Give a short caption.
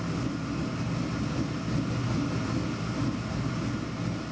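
LS3-based 427 cubic inch stroker V8 with a hydraulic roller cam and Holley Sniper fuel injection, running on an engine dyno at a steady idle of about 1,000 rpm.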